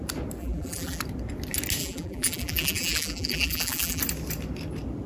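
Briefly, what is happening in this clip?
Small plastic and metal clicks as the mechanical key blade is slid back into a Hyundai smart key fob, with metal keys jangling on the key ring.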